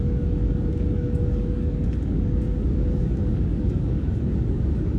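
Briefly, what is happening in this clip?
Steady cabin noise inside an Airbus A320 airliner in flight: a deep rumble of jet engines and airflow.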